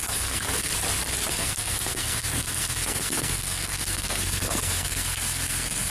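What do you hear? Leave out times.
Steady rain falling: an even hiss dotted with many sharp, irregular drop ticks, over a faint low rumble.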